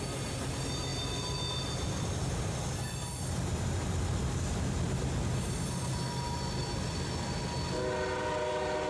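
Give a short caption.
Freight train rolling past: a steady rumble and clatter of covered hoppers, tank cars and autoracks on the rails.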